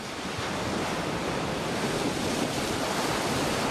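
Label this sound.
sea waves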